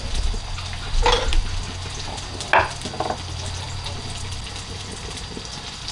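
Food frying and being stirred in a pan, with two short sharp knocks about a second and a half apart.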